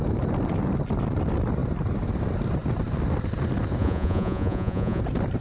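Heavy wind buffeting on the microphone of a Ducati Multistrada 1260 S being ridden along a road, over the steady running of its V-twin engine.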